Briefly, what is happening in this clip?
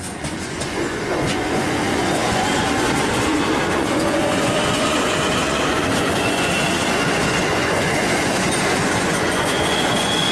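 DART 8600 Class electric multiple unit passing close by over a level crossing: a steady rumble of wheels on rail, with the whine of its electric traction motors rising slowly in pitch as it pulls away.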